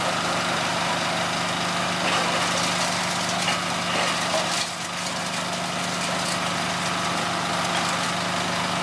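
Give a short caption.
Coconut husk shredder driven by a small engine, running steadily as husk is fed in.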